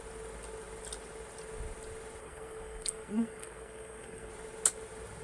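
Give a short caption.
Close-up mukbang eating sounds: a few sharp mouth clicks and smacks as two people bite and chew chicken and rice with their hands, over a steady low hum.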